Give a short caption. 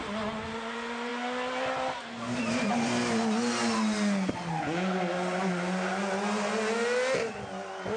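Škoda Fabia S2000 rally car's four-cylinder engine driven hard, its pitch climbing through each gear and dropping at the shifts and under braking, over and over. Tyres squeal in the corners.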